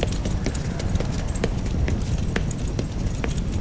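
Footsteps of several armoured guards walking away across a hard floor: irregular sharp steps with light metallic clinks from their armour and spears, over a low steady rumble.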